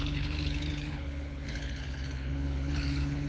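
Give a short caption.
Off-road 4x4's engine running under load while driving through mud, heard from inside the cabin, its pitch rising and falling with the throttle.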